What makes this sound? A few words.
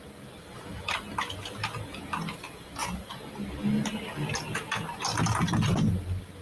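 computer keyboard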